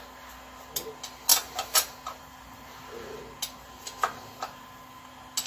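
Scattered sharp metal clicks and clinks, in small clusters, of a wrench working the drain plug on a Harley twin cam's primary case as it is loosened.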